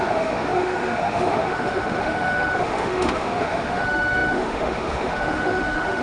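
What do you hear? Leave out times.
Mikrosha 2000 induction heater running with its coil around the steel pulley of a washing-machine motor, giving a steady high whine with a fainter lower hum that now and then drops out and returns.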